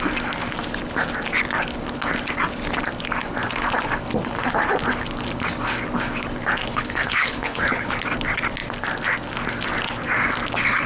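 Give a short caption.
A Chihuahua gnawing a crunchy dried duck knee-cartilage treat, holding it under a paw. The result is a constant stream of irregular crisp crunches and cracks, with a few louder snaps.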